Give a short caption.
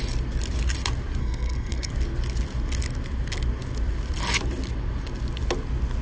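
Cellophane shrink-wrap crinkling as it is picked at and peeled off a slim plastic DVD case, with short rustles and two sharp clicks of the plastic case, over a steady low hum.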